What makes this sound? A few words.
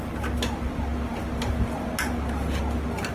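bench grinder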